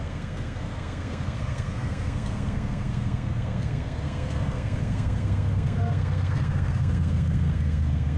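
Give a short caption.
Motorcycle engine running under way.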